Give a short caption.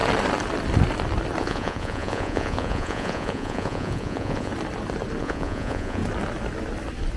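Light rain falling on a city street, a steady hiss of rain.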